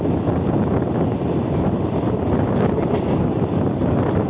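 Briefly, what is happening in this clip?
Three-phase MEMU electric train running at speed, its steady rumble mixed with wind rushing over the microphone held out at an open door or window.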